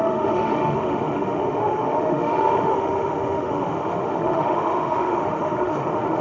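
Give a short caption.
Live improvised sound score: a steady, dense drone with no beat, a few faint held tones running through it.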